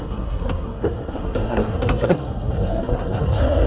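Mototec 600W belt-drive electric skateboard under way: its hard wheels rumble over concrete and clack as they cross the joints, with a steady motor whine in the second half.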